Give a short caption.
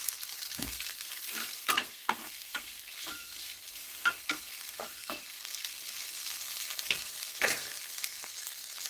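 Tomato wedges sizzling steadily in hot oil in a nonstick frying pan, stirred with a steel spatula that clicks and scrapes sharply against the pan now and then.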